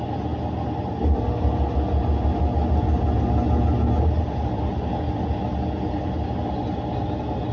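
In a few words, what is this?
washing machine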